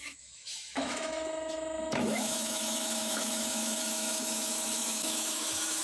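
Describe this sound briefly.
Surface grinder switched on with a few clicks.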